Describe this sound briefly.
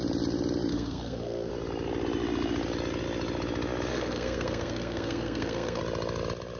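Craftsman 358.351700 two-stroke chainsaw, just got running again, sawing through a log.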